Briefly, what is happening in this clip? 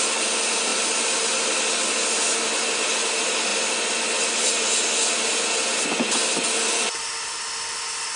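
Sandblasting cabinet: the blast gun's steady hiss of air and abrasive media stripping old paint off a pressed-steel toy truck cab.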